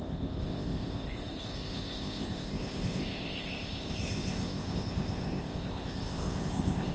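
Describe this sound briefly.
Empty autorack freight cars of a CSX train rolling past, a steady rumble of steel wheels on rail that grows slightly louder.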